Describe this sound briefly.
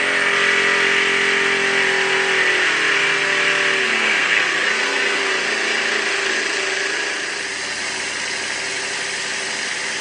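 Microcosm model steam engines running steadily at speed on live steam.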